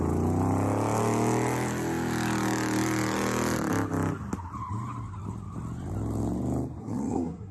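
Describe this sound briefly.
1971 Dodge Charger's 400 cubic-inch big-block V8 revving hard during burnouts and donuts, its note climbing and falling again and again as the tyres spin on pavement, gravel and dirt.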